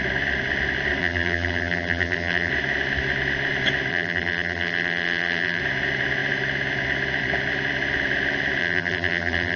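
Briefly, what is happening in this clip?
Formula 3 single-seater's engine idling steadily at about 2,100–2,200 rpm, heard from an onboard camera.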